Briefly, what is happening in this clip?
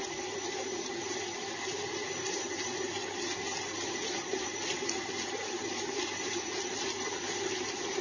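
Water running steadily from a tap in a thin stream into a sink basin.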